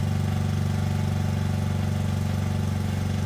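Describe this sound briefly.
DieHard battery charger humming steadily while fast-charging a battery, a loud, even electrical buzz.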